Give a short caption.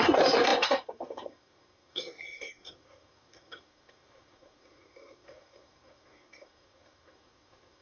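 Metal parts and hand tools knocking and clinking against a motorcycle engine's crankcase during gearbox assembly.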